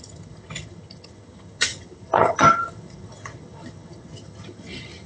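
Scattered small knocks and clinks of kitchen things being handled on a counter, the loudest two coming about two seconds in, one with a short ring.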